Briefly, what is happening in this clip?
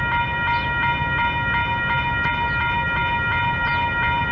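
Railroad grade-crossing warning bell ringing rapidly and steadily while the crossing signals are active.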